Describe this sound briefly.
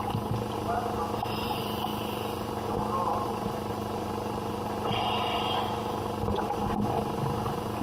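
Scuba diver breathing through a regulator underwater, faint.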